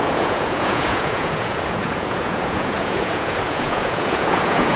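Sea swell washing and breaking against rocks, a steady rush of surf that grows a little louder near the end.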